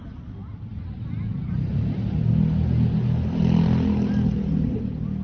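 A motor vehicle passing by: its engine rumble swells from about half a second in, peaks midway and fades near the end.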